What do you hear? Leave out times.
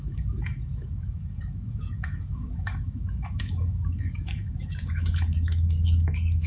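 Two cats chewing and licking up cat food in gravy, a run of small, irregular wet clicks over a low rumble.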